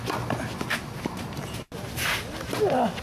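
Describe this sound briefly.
Tennis rally on an outdoor hard court: a string of sharp pops as the ball is struck by the rackets and bounces on the court, with a couple of short grunts whose pitch falls.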